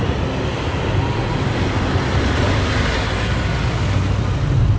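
Chicago Transit Authority city bus passing close by, its engine rumbling steadily and a high whine rising and then falling as it goes past.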